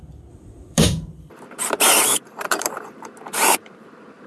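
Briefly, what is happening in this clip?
Fine-toothed hand saw cutting through a wooden dowel in several short runs of strokes, with sharp knocks and clicks of wood and tools between them.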